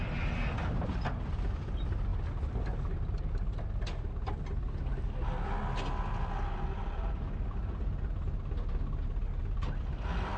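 1950 Allis-Chalmers HD5 crawler's two-cylinder, two-stroke GM 2-71 diesel running steadily with a deep, even rumble, with a few sharp clicks over it.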